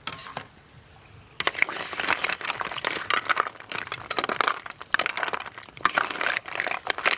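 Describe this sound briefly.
A metal ladle stirring whole snails in a steel wok of boiling curry.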